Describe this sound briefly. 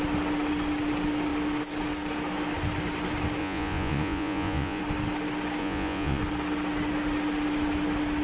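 Steady mechanical hum with one constant low tone over an uneven low rumble.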